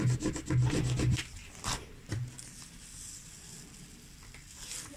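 A plastic card rubbed hard back and forth over vinyl transfer tape on a rough wooden board, burnishing the lettering down, in quick strokes about seven a second. The rubbing stops about one and a half seconds in, followed by two short scrapes and then only faint sound.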